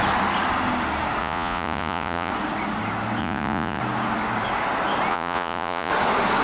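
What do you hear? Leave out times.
Car driving along a street.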